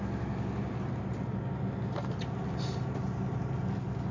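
Truck engine running steadily at road speed, heard from inside the cab, with tyres hissing on the rain-wet road.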